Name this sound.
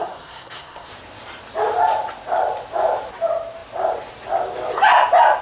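dog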